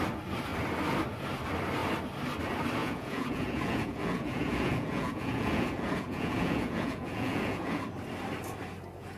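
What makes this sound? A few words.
car wash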